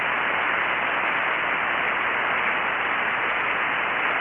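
Steady hiss of static from a shortwave ham radio receiver on the 40-metre band, tuned to a single-sideband channel where no station is transmitting. The hiss is even and level, with the treble cut off sharply by the receiver's narrow passband.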